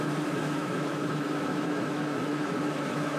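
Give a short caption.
Steady mechanical hum with a constant whine over an even rushing noise, pitch unchanging throughout.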